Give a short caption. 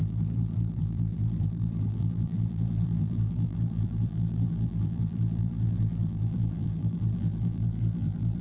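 Chevrolet Camaro SS's 6.2-litre V8 idling steadily, a low rumble with a regular throb.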